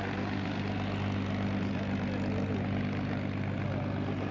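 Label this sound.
aircraft engine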